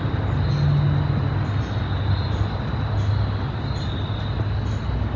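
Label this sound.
jet airliner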